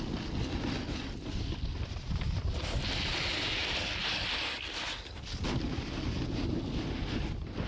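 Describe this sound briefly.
Wind buffeting the microphone as a snowboard slides down a groomed run, its edge scraping and hissing on the snow.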